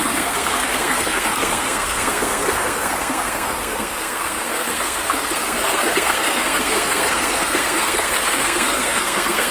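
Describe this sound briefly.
Steady rain falling onto a river's surface.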